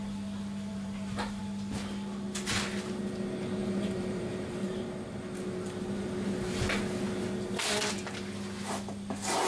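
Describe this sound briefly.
Handling noises: a few isolated light knocks.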